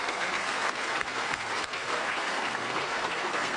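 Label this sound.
crowd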